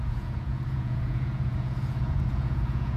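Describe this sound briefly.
Diesel locomotive engines of an approaching loaded BNSF coal train, led by an EMD SD70ACe, running with a steady low drone that grows gradually louder.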